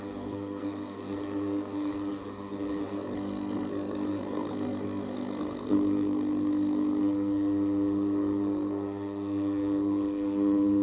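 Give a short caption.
Sony CXA1619 radio receiver board playing through its speaker on the shortwave band: a steady drone of several held low tones over hiss.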